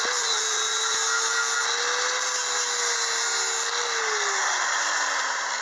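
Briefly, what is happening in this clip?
Bosch angle grinder with an abrasive disc grinding surface rust off the steel inner wing panel, its motor whine steady under a hiss of grinding.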